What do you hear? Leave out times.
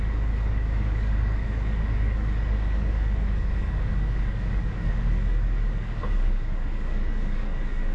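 Mercedes-Benz city bus driving, heard from the driver's seat: steady low engine and road rumble with a thin, constant high whine on top.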